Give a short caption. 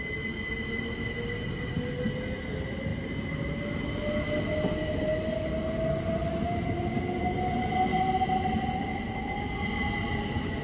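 A pair of Class 387 Electrostar electric multiple units accelerating away from the platform. The traction motors whine, rising steadily in pitch over the rumble of the wheels, with a steady high tone above.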